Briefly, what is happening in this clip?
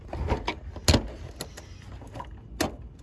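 Handling noise from work on plastic headlight and bracket parts: scattered clicks and knocks.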